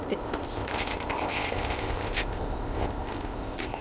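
Crusty baguette crust crackling and crunching as a bite is taken and chewed. The crackles come scattered, busiest about a second in, with one sharp crack near the end.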